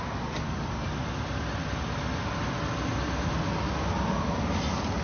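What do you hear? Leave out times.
Steady low rumble of a 2016 GMC Sierra 1500 Denali pickup running at idle, with a faint steady hum over it.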